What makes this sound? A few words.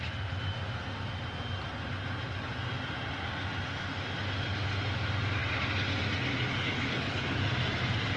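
train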